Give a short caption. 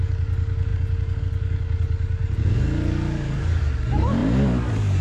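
BMW F 750 GS parallel-twin engine idling.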